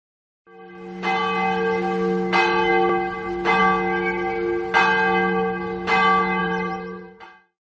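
Large church bell tolling, about five strokes a little over a second apart, each stroke's ringing carrying over into the next, fading in at the start and dying away near the end.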